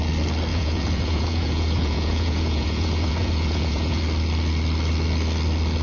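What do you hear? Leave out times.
Fishing boat's engine running steadily under way, a deep, even drone that does not change speed, over the steady rush of water past the hull.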